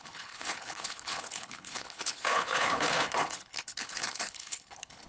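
Thin clear plastic LEGO parts bag crinkling and rustling as it is torn open by hand and emptied, louder for a moment about two and a half seconds in.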